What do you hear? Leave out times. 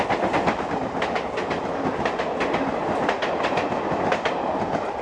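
Coaches of an Indian Railways express passenger train passing close at speed.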